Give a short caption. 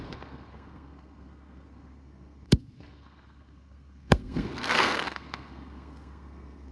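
Titanium Fireworks Mafia 5-inch aerial shells firing in sequence.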